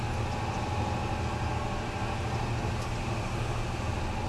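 Fendt 933 Vario tractor running under way, a steady low drone of engine and drivetrain heard inside the closed cab.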